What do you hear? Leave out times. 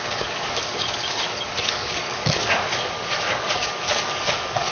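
Hoofbeats of a ridden Canadian Warmblood on the dirt footing of an indoor arena: a steady run of short, soft strikes as the horse walks and trots.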